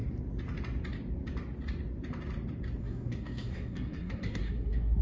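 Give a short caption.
Fine green silicon carbide grit pouring from a scoop into a glass dish, a faint, fast patter of tiny ticks as the grains land.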